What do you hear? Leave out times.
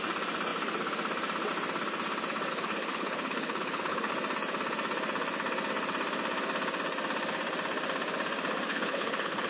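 Walk-behind power tiller's single-cylinder diesel engine running steadily under load while its rotary tines work the soil.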